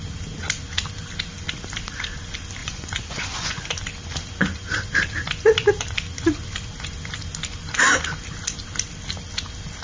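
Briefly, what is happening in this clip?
Siamese cat lapping water: faint, irregular little clicks.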